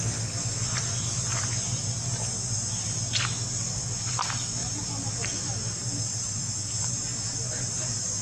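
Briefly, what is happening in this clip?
Steady chorus of insects, an even high buzz over a low hum.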